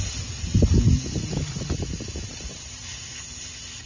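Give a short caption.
Air hissing steadily out of a car tire through a screw puncture, left open while the spiral reamer is out of the hole.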